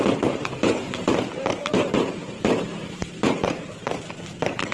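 Aerial fireworks bursting in quick, irregular succession: a string of sharp bangs, several a second, thinning out towards the end.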